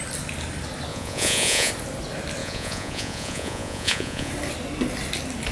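Fingers mixing rice and curry on a stainless steel plate, making wet squishing sounds. A short hiss comes about a second in, and a few light clicks sound near the end as the fingers strike the metal.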